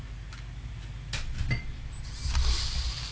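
Plastic CD jewel cases being handled: a few light clicks, then a short scraping slide with a soft thump about two and a half seconds in.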